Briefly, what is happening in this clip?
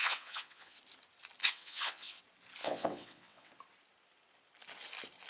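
Dry garlic skins crackling and tearing as a head of garlic is broken apart and the cloves are peeled by hand.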